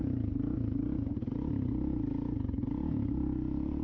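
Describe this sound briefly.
Off-road motorcycle engine running steadily while being ridden, heard up close from the rider's helmet.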